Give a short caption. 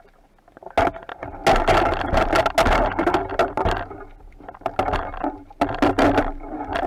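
Underwater noise picked up through a camera housing on a speargun: irregular knocks, scrapes and rushes of water as a speared fish is hauled in on the shaft line and handled.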